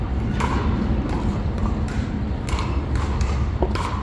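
Pickleball paddles hitting a plastic ball: a handful of sharp pops spaced about a second apart, over a steady low outdoor rumble.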